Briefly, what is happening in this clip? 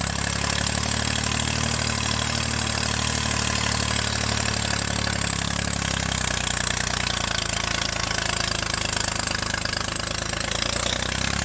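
Small diesel tractor engine of a Jinma-built Iron Horse 224 running under load in first gear as it pulls uphill, heard loud and close from the seat, its pitch dipping and rising.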